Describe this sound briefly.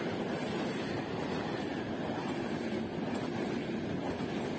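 Passenger coaches of a locomotive-hauled express train rolling past close by, with a loud, steady rumble of wheels on the rails.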